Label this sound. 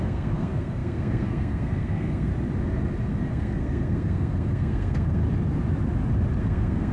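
jet airliner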